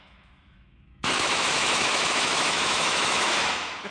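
MP5 submachine gun firing one continuous full-auto burst about two and a half seconds long, starting just over a second in.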